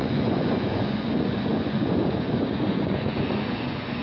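Boeing 777-300ER's GE90-115B turbofan engines running as the airliner rolls along the runway after landing: a loud, steady rushing jet roar that slowly fades as it moves away.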